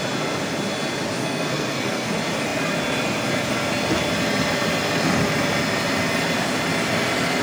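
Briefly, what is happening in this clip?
CNC milling machine running steadily.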